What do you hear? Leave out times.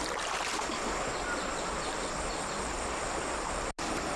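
A high, steady insect trill over the even wash of a flowing river, with a couple of brief handling noises.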